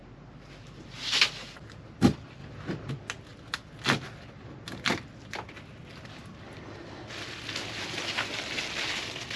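Several sharp knocks and scrapes in the first half, then a plastic trash bag rustling and crinkling for a few seconds.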